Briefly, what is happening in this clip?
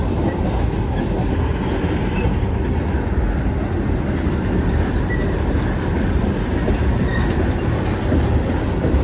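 Manifest freight train's cars rolling past close by: a steady rumble of steel wheels on rail.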